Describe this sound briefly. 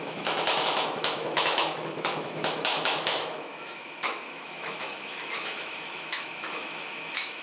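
Two metal spatulas rapidly chopping and tapping on the stainless steel cold plate of a rolled ice cream pan as the mixture is worked and frozen.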